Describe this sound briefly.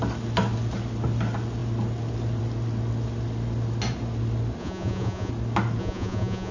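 A metal spoon stirs and scrapes in a non-stick frying pan while a little oil sizzles.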